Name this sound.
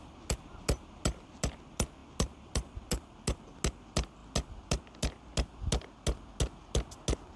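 hammer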